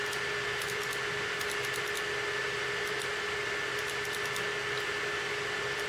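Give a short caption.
Computer mouse clicking lightly and irregularly as the on-screen chat is scrolled, over a steady hiss with a faint constant hum.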